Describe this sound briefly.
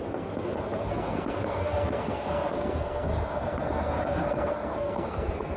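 Aerial fireworks display: a dense run of overlapping bangs, pops and crackling shell bursts with hardly a pause.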